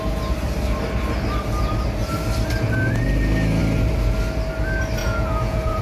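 Low rumble of passing traffic, swelling about halfway through, over a steady hum and a faint thin tune.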